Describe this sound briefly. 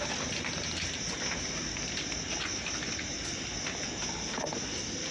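Crickets chirring steadily in the night.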